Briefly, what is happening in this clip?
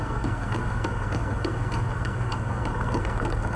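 Clockwork movement of a 1930s Oswald carved owl clock ticking steadily and quickly, over a low steady hum.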